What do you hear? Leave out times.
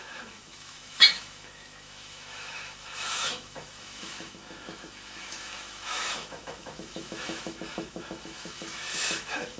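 A man breathing hard through a set of barbell repetitions.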